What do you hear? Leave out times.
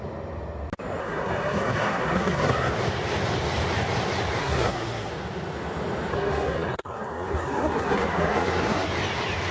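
TGV high-speed train running through the station at speed: a loud, steady rushing of wheels on rail and displaced air.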